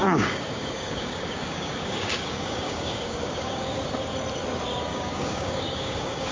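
Steady night chorus of crickets and other insects, a thin continuous high chirring. A short falling vocal sound at the very start and a faint click a little over one and a half seconds in.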